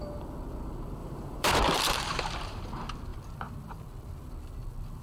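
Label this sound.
windshield impact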